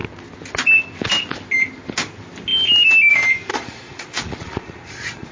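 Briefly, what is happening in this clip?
LG TurboDrum top-load washing machine's control panel beeping: a rising three-note chime as it powers on, single short key beeps as buttons are pressed.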